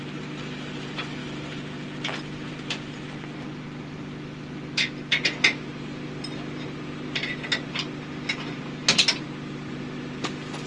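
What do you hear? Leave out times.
Travel trailer being hitched to a pickup: scattered sharp metallic clanks and clicks of the hitch and safety chains, most of them in two clusters, over the steady low hum of the idling truck.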